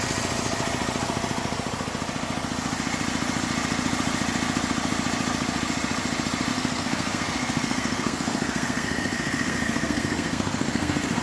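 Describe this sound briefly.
Bauer K-14 high-pressure piston compressor, belt-driven by an electric motor, running steadily while building pressure.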